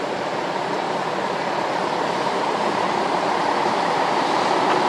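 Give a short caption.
Steady noise of a motor vehicle, slowly growing louder as it approaches.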